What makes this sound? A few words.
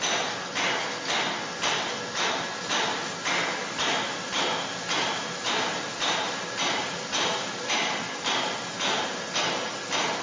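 milling machine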